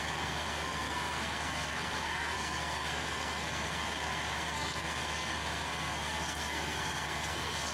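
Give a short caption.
Steady low engine drone under a constant hiss.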